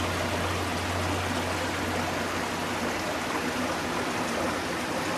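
Steady, even rushing noise, like running water, with no distinct events.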